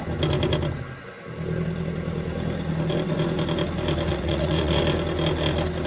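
Bench-top mini milling machine running with a steady motor hum, its end mill working the end of a steel drawbar held in the vise.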